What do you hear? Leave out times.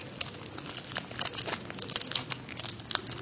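Plastic wrapper of a miniature Snickers bar crinkling in many short crackles as it is handled, untwisted and pulled open.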